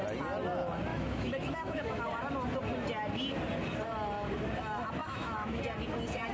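A woman talking continuously inside a vehicle cabin, with a steady low rumble underneath.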